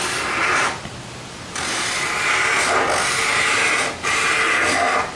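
Felt-tip permanent marker drawing on paper: a faint scratchy rubbing in strokes, a short one, a pause about half a second in, a long stroke of about two seconds, then shorter strokes near the end.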